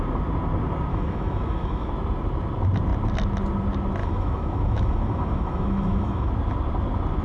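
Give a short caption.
Road noise inside a car cruising at highway speed: a steady low rumble of tyres and engine.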